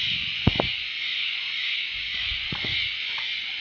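A steady, high-pitched chorus of small field creatures calling without pause, with two light clicks a little under a second in as a chili plant is handled.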